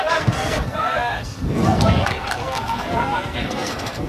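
Voices calling out across an outdoor soccer field during play, over a low rumble that swells about two seconds in.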